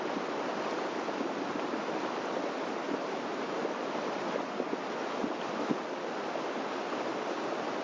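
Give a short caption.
Creek running steadily: an even rushing hiss, with a few faint ticks.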